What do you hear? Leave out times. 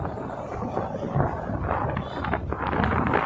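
Wind rushing over the microphone.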